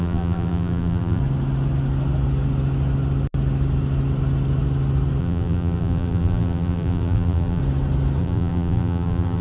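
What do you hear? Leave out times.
Helicopter cabin noise in flight.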